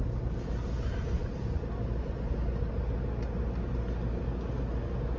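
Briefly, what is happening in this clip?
Steady low outdoor rumble, with a faint steady hum above it and no distinct events.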